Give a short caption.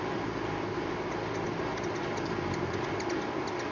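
A steady low noise throughout.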